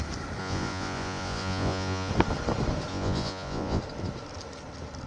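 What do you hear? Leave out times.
Wind and road noise on a bike-mounted camera's microphone while cycling: a dense rumble with scattered sharp knocks and rattles from the bike going over rough pavement.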